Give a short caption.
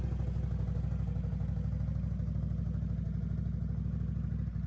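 Can-Am Outlander 850 XMR's V-twin engine running through a dual Empire aftermarket exhaust.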